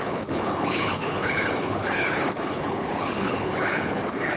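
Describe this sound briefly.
Olive-backed sunbird calling.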